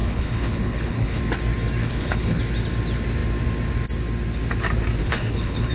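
Northern cardinal cracking seeds at a platform feeder: faint, scattered clicks of its beak on the seed, with one sharp, high, much louder click about three and a half seconds in.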